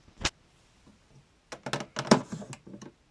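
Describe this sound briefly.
Plastic clicks, knocks and short rattles as the doors and detergent drawer of Miele W1 toy washing machines are handled: irregular single clicks with several denser bursts of rattling.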